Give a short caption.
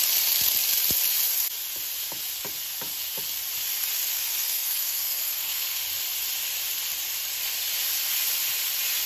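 A wooden spoon clicks and scrapes lightly in a nearly empty nonstick frying pan.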